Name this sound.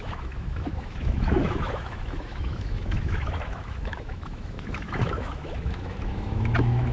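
kayak paddle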